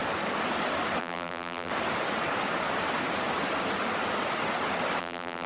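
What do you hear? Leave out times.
Steady rush of water in a fast-flowing stream.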